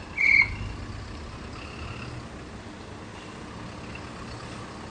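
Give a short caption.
Small work truck running as it rolls slowly along the railway track, its engine a steady low hum.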